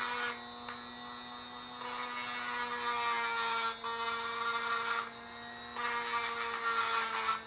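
Dremel rotary tool running steadily while its small grinding bit is pressed in four spells against the port edges of a Polini 70cc big-bore cylinder, grinding and rounding off the razor-sharp edges so the piston rings won't catch on them.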